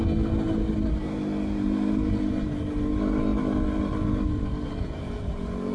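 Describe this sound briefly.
Yamaha WR250R's single-cylinder four-stroke engine running under changing throttle, its pitch rising and falling with speed.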